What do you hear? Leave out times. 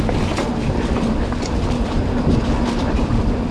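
Mountain bike rolling down a rough dirt trail: a steady low rumble of tyres and wind on the bike-mounted microphone, with frequent rattling clicks and knocks from the bike jolting over bumps.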